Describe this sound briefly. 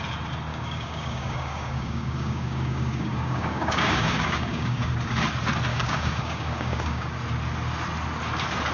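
Caterpillar hydraulic excavator's diesel engine running steadily as it breaks up a demolished house.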